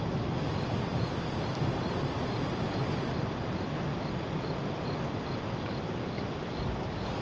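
Insects, crickets by their sound, chirping: a faint high trill pulsing evenly throughout, over a constant rushing hiss.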